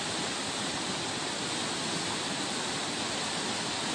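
Turbulent floodwater of a swollen river rushing in a steady, even wash of noise.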